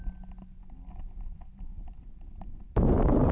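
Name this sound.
shotgun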